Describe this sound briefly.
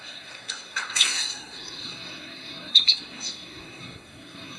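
Small birds chirping.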